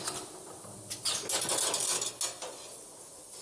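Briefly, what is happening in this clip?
Automatic CNC wire bending and welding machine working through its forming cycles: quick metallic clicks, knocks and clatter from the bending head and clamps as steel wire is shaped into oval rings.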